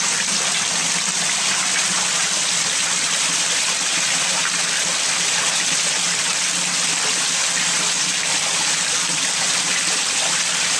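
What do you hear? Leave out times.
Sewage welling up into a basement toilet bowl, the dark water churning with a steady rushing sound. It is the sign of the sewer line backing up under heavy rain.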